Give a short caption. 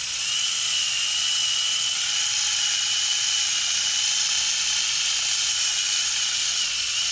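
Impact driver spinning a stainless steel brake caliper slide pin against 180-grit sandpaper, polishing off corrosion.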